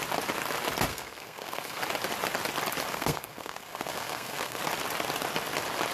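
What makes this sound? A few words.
rain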